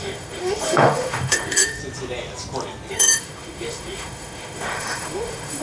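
A metal fork clinking against a plate a few times, with brief ringing. The sharpest clink comes a little past the middle.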